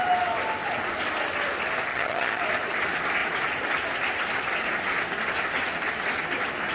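Audience applauding steadily: a crowd's dense clapping, with a couple of short cheers in the first few seconds.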